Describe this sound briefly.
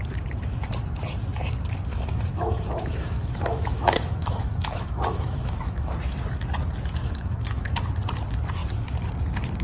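American bully dog chewing a raw whole chicken, with wet chewing and crunching in short irregular bouts.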